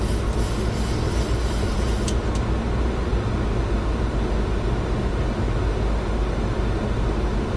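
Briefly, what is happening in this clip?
Steady low rumble of air rushing past the Boeing 737-900 cockpit and its engines running in descent.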